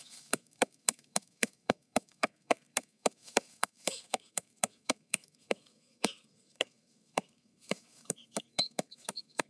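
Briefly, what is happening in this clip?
Axe chopping into a tree trunk.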